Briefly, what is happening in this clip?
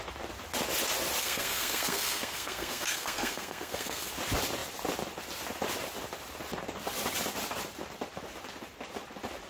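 Camping gear being handled: a fabric carry bag rustling and the metal tubes of a folding camp chair knocking and clinking as they are pulled out and fitted together, in an uneven run of rustles and sharp knocks.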